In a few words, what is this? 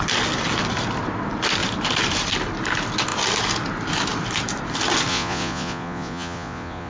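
dry leaves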